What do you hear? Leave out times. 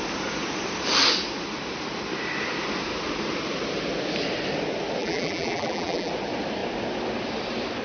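Steady rush of water cascading down a mountain creek.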